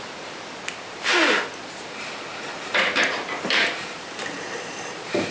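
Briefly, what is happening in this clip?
Hands handling thin speaker wire and a small hand wire cutter: a scattering of light clicks and short scraping rubs, about half a dozen, as the wire is cut to length.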